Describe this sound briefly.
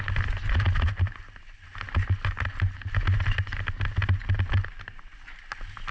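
Kona Process 153 mountain bike descending a dirt forest trail: tyres rumbling over the ground, with dense rattling and clattering from the bike over roots and bumps, and wind buffeting the microphone in pulsing gusts.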